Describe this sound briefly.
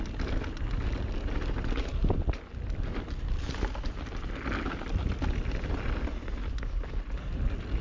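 Mountain bike riding fast down a dirt singletrack.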